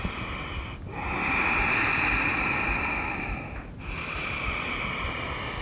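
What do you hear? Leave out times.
A woman breathing slowly and deeply while holding a yoga pose.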